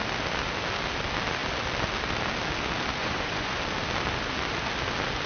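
Steady hiss with no other sound: the background noise of an old film soundtrack between lines of narration.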